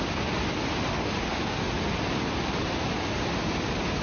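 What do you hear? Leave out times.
Iguazu Falls' cascades and the white-water rapids below them rushing: a steady, unbroken wash of water noise with no let-up.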